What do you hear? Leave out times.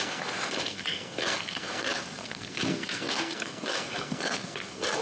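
Close-miked eating: a dense, irregular run of crunching bites and chewing from a meal with raw cucumber and kohlrabi, with utensils clicking against the dish.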